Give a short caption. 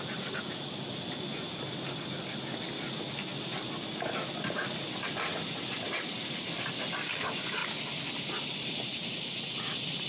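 A steady high-pitched insect chorus, with scattered sharp clicks and knocks as a dog noses and paws at a turtle's hard shell among dry leaves.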